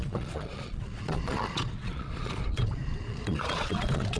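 Spinning reel being cranked to bring a big flounder up to the boat, its gears running, with several sharp knocks and clicks in between. Near the end the hooked fish splashes at the surface.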